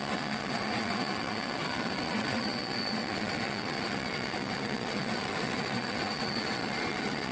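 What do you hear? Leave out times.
Steady machinery drone of a pump room: water pumps running on the cold-water inlet, with a low hum and a thin high whine.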